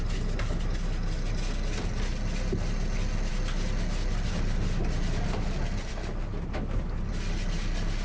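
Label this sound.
boat engine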